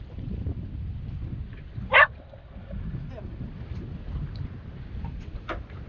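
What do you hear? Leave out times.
Steady low rumble of wind and water around a small aluminium fishing boat, with scattered sharp clicks and knocks.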